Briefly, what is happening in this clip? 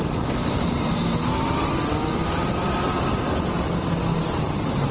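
Motorcycle engine running on the move, its pitch rising and falling repeatedly as the throttle opens and closes through a run of curves, over a steady rush of wind.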